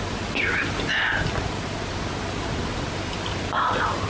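A woman whispering a couple of short words, with a long quiet pause of faint room tone between them.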